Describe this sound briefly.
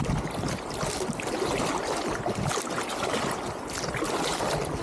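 River water lapping and gurgling against an inflatable packraft, with paddle blades dipping in and scattered small splashes and knocks.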